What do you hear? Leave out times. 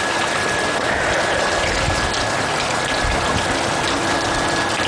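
Steady rain falling, with many scattered sharp drop hits close by and a faint steady high tone underneath.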